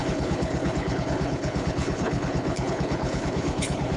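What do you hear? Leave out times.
Motorcycle engine idling steadily, its exhaust beating evenly at a constant speed.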